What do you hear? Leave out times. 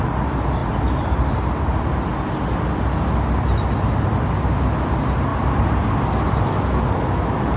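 Steady background hum of distant road traffic, with no single vehicle passing close.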